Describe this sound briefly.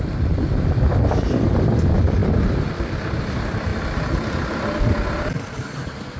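Farm tractor engine running as the tractor drives with its front loader, heard under gusty wind buffeting the microphone.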